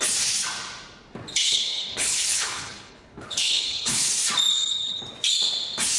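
A boxer's sharp, hissing exhales, one with each punch of a repeated combination, coming in quick pairs about every second and a half and echoing in a large room.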